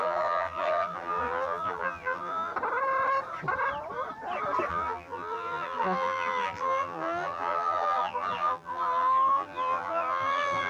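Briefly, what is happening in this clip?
Chickens clucking.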